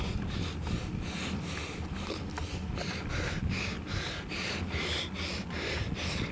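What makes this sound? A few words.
breathing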